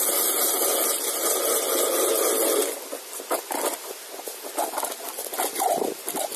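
Wind gusting across the ice and fluttering the small fabric flag of a tip-up beside the microphone: a steady rushing hiss for about three seconds, then irregular flapping pulses.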